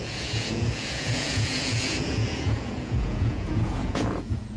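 Lowered cars rolling slowly past, with a deep uneven rumbling and booming at the bottom of the sound and a hiss over the first couple of seconds. A single sharp knock comes about four seconds in.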